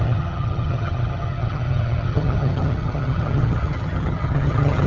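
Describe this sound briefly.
Motorcycle engine running steadily under way, with wind noise on a bike-mounted action camera's microphone.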